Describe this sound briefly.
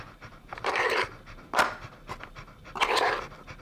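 A Samoyed panting, while the hard plastic sliders and cones of a dog puzzle board clack sharply and irregularly as they are handled.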